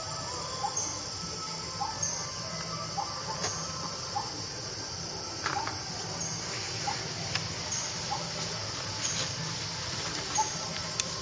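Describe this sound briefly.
Insects trilling continuously at a high, steady pitch.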